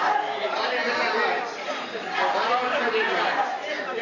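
Several people praying aloud at once, their voices overlapping into a continuous babble with no pause, echoing in a large hall.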